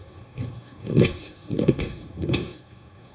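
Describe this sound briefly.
Butter knife being drawn by hand across a handheld sharpening stone: about ten separate scraping strokes of the blade.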